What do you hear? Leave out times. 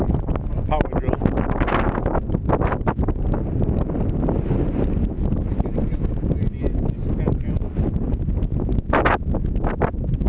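Strong, gusty wind buffeting the microphone: a steady low rumble with louder gusts that swell and die away several times.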